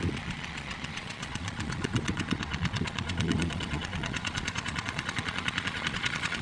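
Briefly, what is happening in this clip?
Single-cylinder diesel engine of a two-wheel walking tractor pulling a cart loaded with rice sacks, running with a fast, even chugging that grows louder as it approaches.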